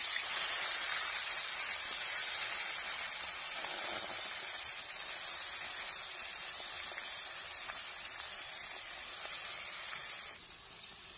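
Pieces of chona fish frying in hot mustard oil in a kadhai: a loud, steady sizzle that drops to a quieter level near the end.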